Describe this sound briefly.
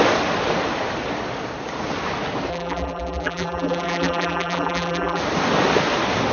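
Ocean surf washing onto a beach.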